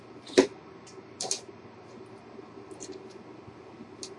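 A handful of faint, sharp clicks and taps from handling a steel tape measure against aluminium antenna tubing. The loudest comes about half a second in, and a few lighter ones are spread through the rest.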